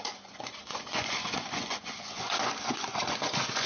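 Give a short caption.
Black foil blind bag of a Funko Mystery Mini crinkling and crackling as it is handled.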